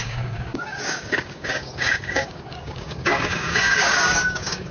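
Steel roof beam scraping and knocking against the rough concrete blocks of a wall top as it is handled and slid into place, with the longest scrape about two-thirds of the way in.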